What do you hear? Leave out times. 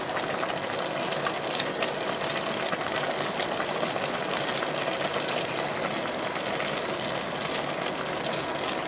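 Diced zucchini, carrot and onion simmering in oil and their own juice in an open kazan: a steady bubbling hiss with scattered sharp pops and clicks.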